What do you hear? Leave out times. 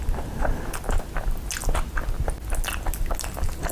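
Close-miked chewing of mutton curry and rice, with many short sharp mouth clicks, and fingers working curry-soaked rice and meat on the plate.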